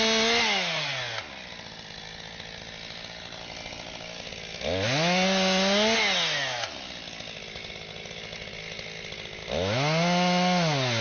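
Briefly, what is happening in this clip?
Two-stroke Stihl chainsaw cross-cutting a fallen log.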